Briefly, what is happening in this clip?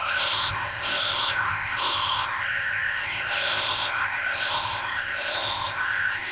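Cordless X Master hair clipper buzzing steadily as it shaves a head down to the scalp.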